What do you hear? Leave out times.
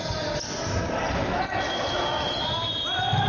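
Basketball bouncing on a wooden gym court during play, with players' voices calling out, echoing in a large sports hall.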